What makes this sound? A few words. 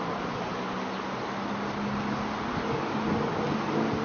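street traffic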